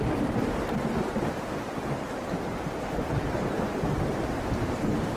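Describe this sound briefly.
Steady rain over ocean surf in a continuous wash of noise.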